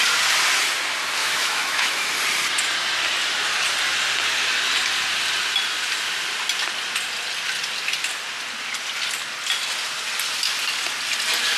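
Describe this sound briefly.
Steady hiss and bubbling of broth boiling in large steaming stock pots, with scattered clinks of a metal ladle against the pot and bowls.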